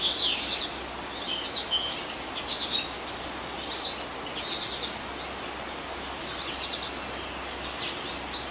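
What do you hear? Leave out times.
Songbirds singing outdoors.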